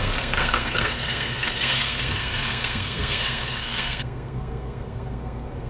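Chow mein noodles and vegetables sizzling in a hot skillet as they are tossed with a wooden spoon. The sizzle stops abruptly about four seconds in.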